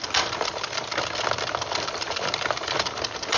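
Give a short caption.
Circular knitting machine being cranked: rapid plastic clicking and rattling as its needles ride up and down through the carriage cam, with two sharper clicks.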